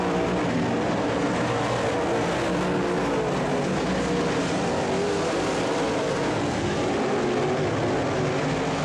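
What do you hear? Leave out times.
Dirt late model race cars' V8 engines running hard around the track, several engines blending together, their pitch rising and falling in waves as the cars lift and accelerate through the turns.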